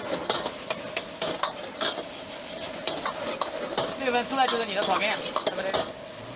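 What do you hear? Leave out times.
Fried noodles sizzling in a wok over a gas flame as a metal spatula stirs and scrapes them, with frequent clicks of the spatula against the wok.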